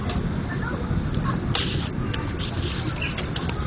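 Steady background ambience with faint chirps and one sharp click a little under two seconds in.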